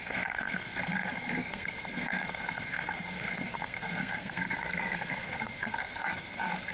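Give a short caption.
Muffled underwater noise from a camera sealed in its waterproof housing on the sea floor: a steady faint wash with scattered small clicks and knocks.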